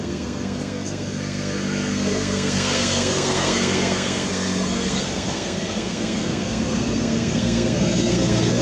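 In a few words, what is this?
engine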